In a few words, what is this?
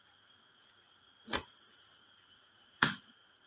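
circuit breaker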